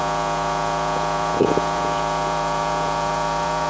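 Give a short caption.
Steady electrical mains hum from the sound system, made of several steady tones.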